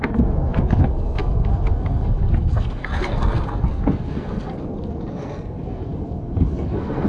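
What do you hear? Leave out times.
Fishing kayak being paddled: paddle blades splashing into the water and water rushing along the hull, with a few sharp clicks and knocks scattered through.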